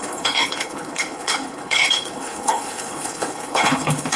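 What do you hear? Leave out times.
Chopped dry fruits frying in hot ghee in a small steel pan, a faint steady sizzle.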